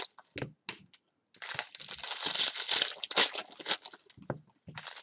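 Foil wrapper of a Bowman baseball card pack crinkling as it is torn open and handled. There are a few light clicks at first, then crinkling from about one and a half seconds in, with a short pause near the end.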